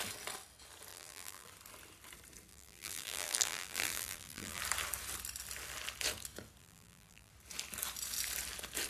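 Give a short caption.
Hands kneading, squeezing and stretching a large glossy slime mixed with beads and glitter, giving an irregular run of sticky crackles, clicks and squishes.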